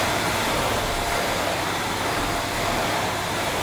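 Vax Mojo II bagged cylinder vacuum cleaner running steadily at full power, its motor giving a constant whine over the rush of suction air, with the floor nozzle on carpet.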